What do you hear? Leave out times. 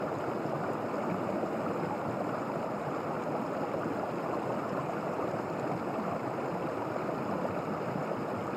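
A small, shallow mountain stream running over limestone rocks and stones: a steady rushing and burbling of water.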